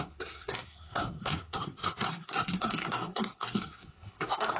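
A knife point stabbing into whole eggplants and tomatoes to pierce their skins for fire-roasting: an irregular run of short sharp clicks and pops, about three or four a second, with a brief pause near the end.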